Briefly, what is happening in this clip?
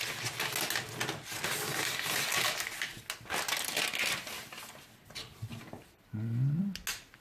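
Plastic shrink-wrap film being torn and peeled off a round box by hand.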